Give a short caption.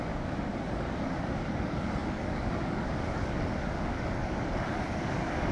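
Ocean surf breaking over coastal rocks: a steady rushing wash of foaming water with a deep rumble underneath, swelling now and then as bigger waves come in.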